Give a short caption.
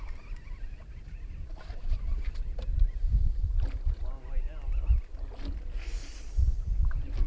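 Low, uneven rumble of wind and water around a small fishing boat, with faint voices now and then.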